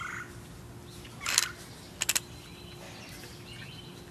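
Click-type torque wrench being adjusted by turning its handle, giving a short rasp and then two or three sharp clicks, over a steady low hum. A bird chirps briefly at the start.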